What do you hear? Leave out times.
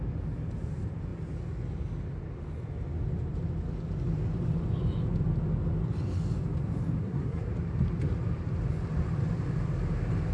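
Road and engine noise heard from inside a moving car: a steady low rumble.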